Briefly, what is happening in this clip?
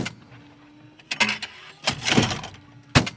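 Electric motor of a Do All Outdoors USA Clay Trap, a battery-powered automatic wobble clay thrower, running with a steady hum and repeated mechanical clatter.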